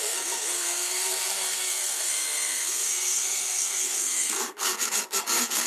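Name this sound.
power tools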